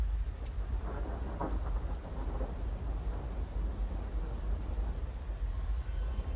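Steady rain with a constant low rumble of thunder.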